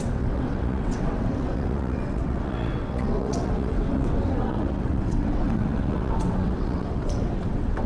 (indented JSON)
{
  "title": "Ptuj, Slovenia - with clogs, up and down the street",
  "date": "2014-07-29 19:35:00",
  "description": "street and yard ambience, walk, clogs, birds ...",
  "latitude": "46.42",
  "longitude": "15.87",
  "altitude": "228",
  "timezone": "Europe/Ljubljana"
}